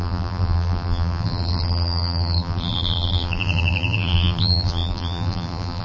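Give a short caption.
A songbird singing a long, varied phrase of whistled notes, trills and quick rising notes.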